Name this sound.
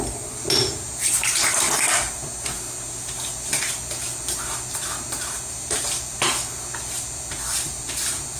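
hands patting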